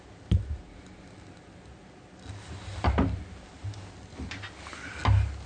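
Handling knocks and clicks as a copper ring terminal and 1/0 welding cable are fitted into the steel jaw of a Temco dieless lug crimper: one sharp click about half a second in, then some rustling and two duller knocks.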